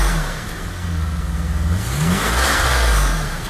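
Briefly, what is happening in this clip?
BMW 850i's V12 engine starting on a short crank, catching with a flare and settling into a steady idle.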